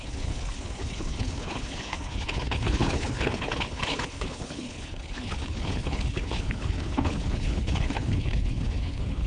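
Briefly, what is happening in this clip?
2018 Intense Carbine 29er mountain bike riding down a rocky trail: a steady low rumble of wind and tyres on the camera microphone, with frequent clicks and knocks as the bike rattles over rocks.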